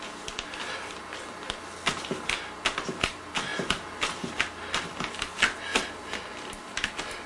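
Fingertips dabbing and tapping paint onto a painting laid flat on a table: irregular quick taps, several a second, some louder than others.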